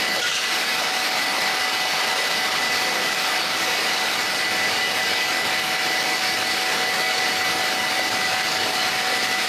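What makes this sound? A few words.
traffic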